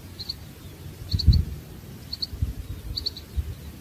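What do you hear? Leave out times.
European goldfinch calls.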